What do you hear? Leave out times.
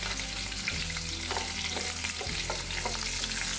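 Hot oil sizzling and crackling in a stainless steel kadai as dried red chillies and bay leaves fry in it, a steady hiss full of tiny pops. A wooden spatula stirs through the oil, with a few light knocks against the pan.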